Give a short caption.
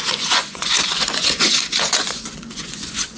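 Packaging being torn open and crinkled as a MagSafe charging cable is unwrapped: irregular rustling with many small clicks.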